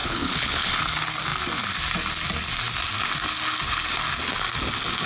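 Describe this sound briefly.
Hot oil sizzling steadily around milkfish frying in a cast-iron skillet. A few sharp scrapes and knocks of the spatula against the pan cut through the sizzle.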